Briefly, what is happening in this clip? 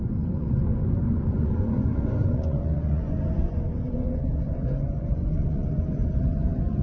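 Car engine under full throttle, heard from inside the cabin: its pitch climbs through the gears.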